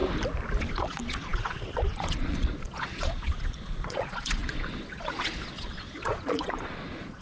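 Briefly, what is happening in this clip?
Kayak being paddled with a double-bladed paddle: the blades dip and splash with water dripping off them, and there are frequent small clicks and knocks against the hull.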